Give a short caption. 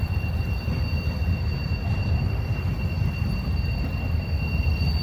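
Empty railroad flatcars rolling past with a steady low rumble.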